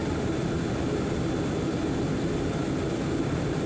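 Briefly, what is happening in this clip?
Jet airliner cabin noise heard at a window seat: the engines and the airflow make a steady, even noise, loudest in the low-middle range, with no change throughout, during the climb after takeoff.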